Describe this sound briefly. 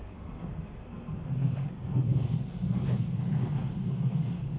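Docklands Light Railway B07 Stock car running between stations, heard from inside the car: a steady low rumble from the wheels and running gear.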